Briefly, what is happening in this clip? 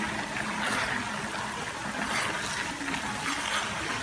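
Coconut milk boiling down in a pan, a steady bubbling sizzle with faint crackles, as it is stirred with a silicone spatula. This is the cooking-down stage of making coconut oil, when the oil separates and the latik curds form.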